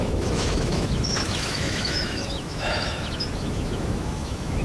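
Wind buffeting the microphone with a low rumble, and a few faint high chirps partway through.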